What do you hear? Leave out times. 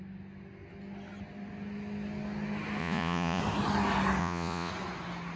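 A motor vehicle passing close by.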